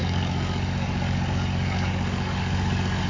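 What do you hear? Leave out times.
Diesel tractor engines, an Eicher 557 nearest and a Sonalika 750, running steadily under load as the two tractors pull against each other in a chained tug of war.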